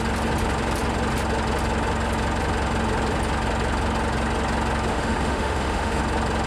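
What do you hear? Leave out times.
An engine idling steadily, an unchanging mechanical drone with no change in speed.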